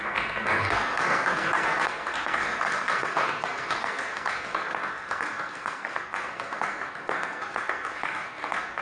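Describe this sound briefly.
Audience applauding, with sharp individual claps standing out.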